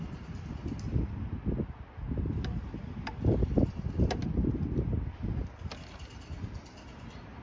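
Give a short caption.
Hands working among hoses and connectors in a car's engine bay as the lines are disconnected: irregular rustling, scraping and bumping, with a few sharp clicks.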